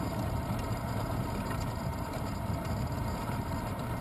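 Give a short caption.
Steady low road rumble and wind noise from a bicycle rolling along a city street, picked up through a handlebar-mounted action camera.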